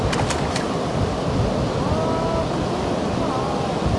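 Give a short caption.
Steady rush of river water pouring over a weir and through the riffles, mixed with wind on the microphone.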